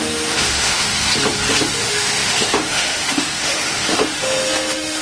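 Chopped tomatoes and onions sizzling in hot oil in an aluminium kadhai, stirred with a steel spoon that scrapes and knocks against the pan. The tomatoes are being fried down until soft.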